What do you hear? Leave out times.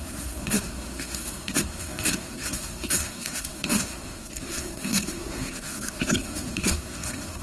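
Pencil on paper, flicking quick short strokes to draw eyelashes.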